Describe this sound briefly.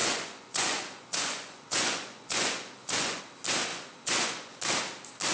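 Three-phase Tesla coil firing in single sharp snaps.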